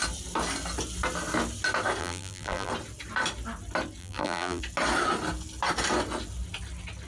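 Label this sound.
porcupine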